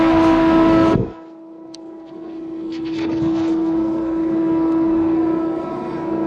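IMABE MP100 non-ferrous hydraulic baler's hydraulic power unit running with a steady whining hum. Under one and a half seconds in it drops suddenly from a loud, full sound to a quieter one, then builds back up over a couple of seconds.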